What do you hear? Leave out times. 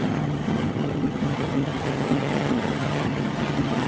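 JR Kyushu KiHa 125 diesel railcar running steadily as it pulls out along the platform, a continuous low engine rumble.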